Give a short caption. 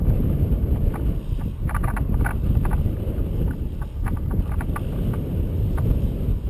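Wind rushing and buffeting over the microphone of a camera towed on a line beneath a paraglider in flight: a loud, deep rush of air with scattered clicks and knocks.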